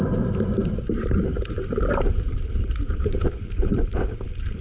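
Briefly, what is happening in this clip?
Underwater sound heard through a GoPro Hero 8's waterproof housing as a spearfisher swims over a coral reef: a steady muffled water rumble with many scattered short clicks and crackles.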